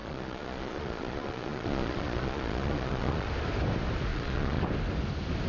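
Wind gusting across the microphone in a steady, low-heavy rush, over the running water of a mountain stream. It grows louder about one and a half seconds in.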